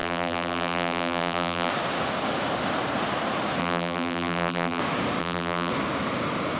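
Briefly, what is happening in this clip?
Breaking ocean surf: a steady, unbroken rushing wash of whitewater.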